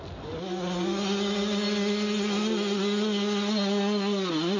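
Two-stroke dirt bike engine opening up about half a second in, then held at steady high revs with a brief dip and recovery near the end.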